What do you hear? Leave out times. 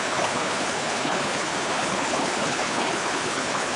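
Floodwater rushing steadily down a street, a dense, even wash of water noise.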